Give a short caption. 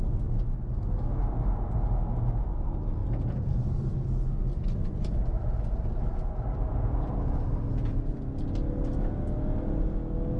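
In-cabin sound of a 2017 Mazda 6's 2.5-litre four-cylinder engine over steady road and tyre rumble.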